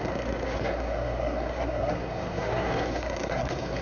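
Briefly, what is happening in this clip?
Stepper motors of a small diode laser engraver driving the laser head across its engraving path.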